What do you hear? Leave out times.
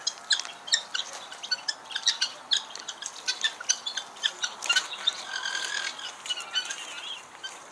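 A chorus of birds chirping and squawking: many short, high calls in quick, irregular succession.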